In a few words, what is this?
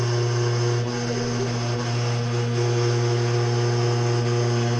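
CNC router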